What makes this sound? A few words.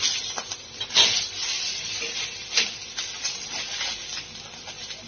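frying oil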